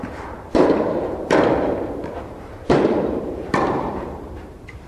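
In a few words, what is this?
tennis ball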